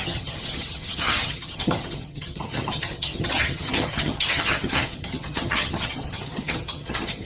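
A dog's claws tapping and clicking irregularly on a hard kitchen floor and cabinet fronts as it stands on its hind legs and shifts its feet.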